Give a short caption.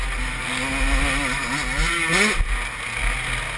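Dirt bike engine heard from a camera mounted on the bike, revving up and dropping back over and over as the rider opens and closes the throttle and shifts gears, with wind rushing over the microphone.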